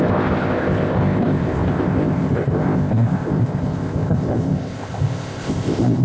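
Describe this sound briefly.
Torrential rain pouring down in strong, gusting wind, with a continuous low rumble under the hiss of the rain.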